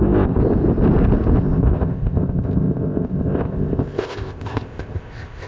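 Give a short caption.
Wind buffeting a phone microphone.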